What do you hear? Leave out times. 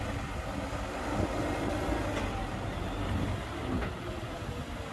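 Caterpillar E120B excavator working, its diesel engine running steadily under load, with three sharp clanks spread through the stretch.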